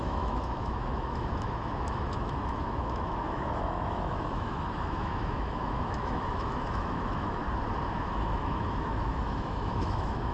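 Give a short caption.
Steady city traffic noise heard from a bicycle.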